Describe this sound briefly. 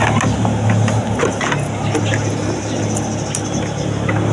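Small motorcycle engine idling steadily with scattered light clicks and rattles.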